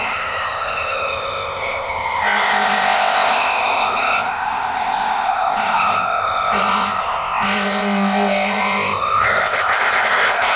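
Several fire-engine sirens sounding together as the trucks drive past: one winds slowly down in pitch while another wails slowly up and down. From about two and a half seconds in, a truck air horn adds long, low blasts that break off and restart several times.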